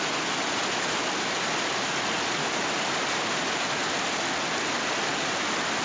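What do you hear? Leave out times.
River rapids rushing over and between boulders: a loud, steady rush of white water.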